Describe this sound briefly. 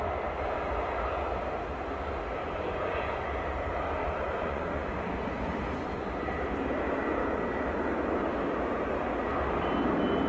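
Boeing 757-200 freighter's twin Rolls-Royce RB211 turbofans at take-off thrust during the take-off roll.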